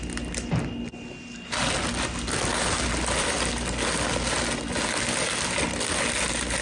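Plastic oven bag crinkling and rustling as hands gather it closed around a ham, starting about one and a half seconds in and continuing steadily.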